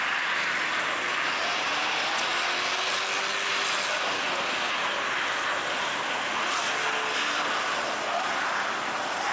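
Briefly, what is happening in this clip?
Subaru car drifting on packed snow: the engine revs rise and fall while the tyres spin and slide on the snow.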